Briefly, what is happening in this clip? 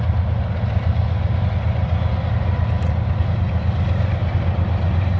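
Diesel-hauled freight train of Norfolk Southern locomotives passing at a distance, a steady low rumble with faint steady higher tones over it.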